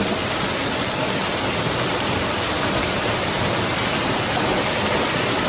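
Lumb Falls, a small moorland waterfall, rushing steadily: an even, unbroken hiss of falling water.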